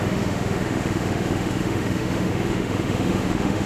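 The 12.5-horsepower engine of a riding lawn tractor running steadily at a constant speed.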